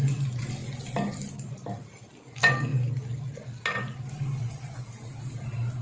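Sliced onions frying in oil in a steel kadai, stirred with a wooden spatula that knocks against the pan four times, the loudest knock a little before the middle. A steady low hum runs underneath.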